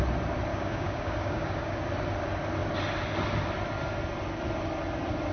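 QC12K hydraulic shearing machine's electric motor and hydraulic pump running idle, not cutting: a steady hum with a low rumble underneath.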